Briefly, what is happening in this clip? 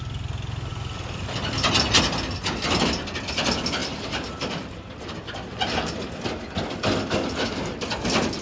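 Heavy diesel engine of construction machinery running steadily, a low hum, with irregular louder rushes of noise over it.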